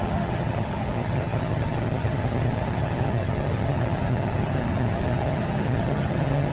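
Small clip-on electric fan running steadily: an even whir of air with a low motor hum.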